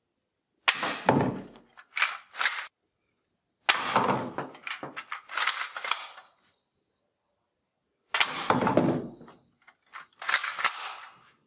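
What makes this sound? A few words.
toy gun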